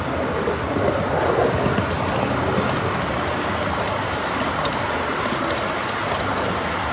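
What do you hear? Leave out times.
Liliput model trains running on the track.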